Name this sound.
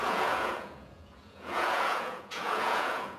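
leg press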